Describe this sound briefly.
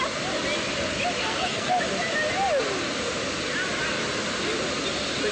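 Steady rush of running and splashing water in a waterpark pool, with voices calling and shouting over it now and then.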